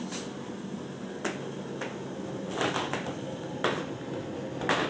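A long wooden stirring stick working through milk and grated carrots in a large aluminium pan. It scrapes and knocks against the metal four times, about a second apart, over a steady background hiss.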